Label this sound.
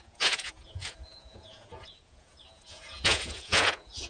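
knocks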